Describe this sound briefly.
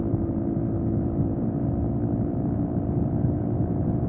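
Honda PCX150 scooter's single-cylinder engine running at a steady cruise over low wind rush.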